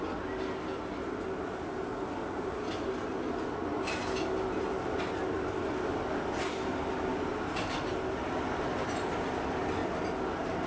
Restaurant cooking sound, Traffic Noise, Rode NT4+Zoom H4n
12 February, 18:15